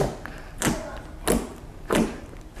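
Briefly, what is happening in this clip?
Fingertips jabbing repeatedly into a slab of fluffy shaving-cream slime, each jab a short, sharp squish.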